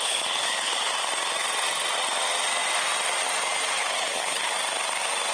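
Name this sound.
helicopter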